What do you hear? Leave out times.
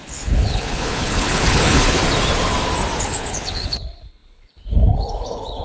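Outdoor ambient noise in separate edited segments.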